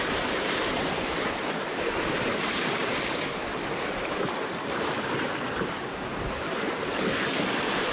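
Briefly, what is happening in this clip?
Rushing river whitewater: a steady wash of moving water, with wind buffeting the microphone.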